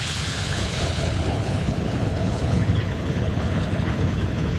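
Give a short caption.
Road traffic on a wet road: cars passing one after another with swelling and fading tyre hiss.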